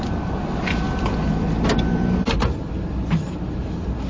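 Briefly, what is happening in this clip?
Someone getting out of a parked car and fetching something from its rear.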